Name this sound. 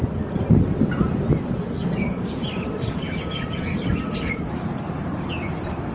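bird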